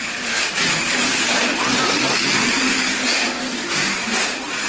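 A 1:32 slot car, a Fly Porsche 911 on a sprung-pod racing chassis driven by a green-can Avant boxer motor, running laps on a slot car track: a whirring electric motor and guide braid noise that swells and fades as the car speeds down the straights and slows for the corners.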